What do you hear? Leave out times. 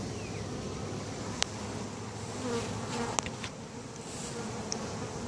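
Steady buzzing of many honey bees from an open, crowded hive.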